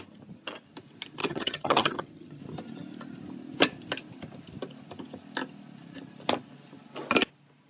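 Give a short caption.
Scattered knocks and hammer taps on wooden boards, irregular and sharp.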